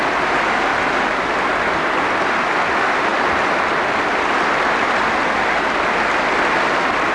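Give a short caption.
Large audience applauding steadily, a dense, even wash of clapping.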